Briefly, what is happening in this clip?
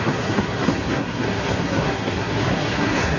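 Freight train cars rolling past at about 19 mph: a steady rumble and clatter of steel wheels on the rails.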